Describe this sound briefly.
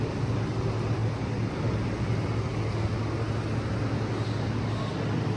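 A steady low hum over a constant rushing noise, with no distinct events.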